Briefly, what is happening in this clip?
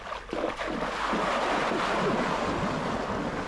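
Water splashing and washing around a boat in open sea, with wind on the microphone.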